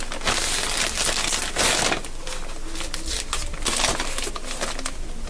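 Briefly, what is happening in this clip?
White plastic courier mailer crinkling and rustling as it is pulled and worked open by hand.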